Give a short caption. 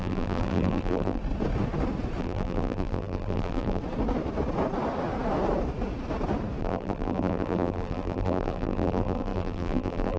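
Wind buffeting the microphone as a Kymco KRV 180i scooter rides at about 100 km/h, with the scooter's running and tyre noise beneath.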